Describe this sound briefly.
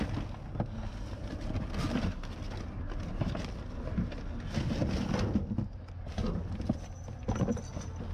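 Gloved hands rummaging through a dumpster: plastic bags, tissue paper and cardboard rustling and crinkling, with frequent knocks of items shifting, over a steady low hum.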